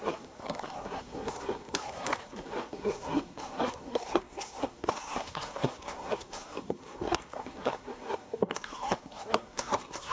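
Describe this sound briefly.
Biting into and chewing a slab of refrozen freezer frost: close, continuous crisp crackling as the ice crystals break up in the mouth.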